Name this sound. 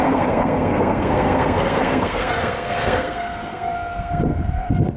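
train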